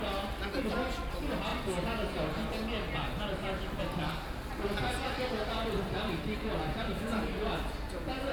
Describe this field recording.
Student movement scene, Different groups sit in the road, Their discussion on the topic and to share views on the protest